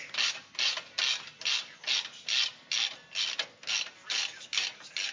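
Socket ratchet wrench worked back and forth on a bolt, its pawl clicking on each back-swing. The strokes come quick and even, about two and a half a second, some fifteen in all.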